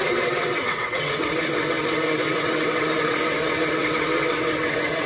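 Electric mixer grinder running at full speed, blending mint, coriander, ginger, garlic and green chillies with a little water into a wet paste. A steady motor whine that starts and stops abruptly.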